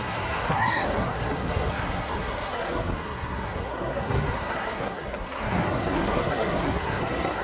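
Small Mediterranean surf waves breaking and washing through shallow water right around the microphone, rising and falling with each wave, with wind rumbling on the microphone. A short, high, wavering cry sounds about half a second in.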